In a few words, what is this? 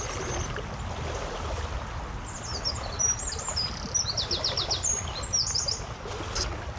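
bird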